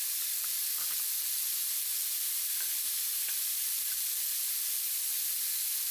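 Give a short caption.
Steady hiss throughout, with faint clicks and taps of plastic toy pieces being set down on a table.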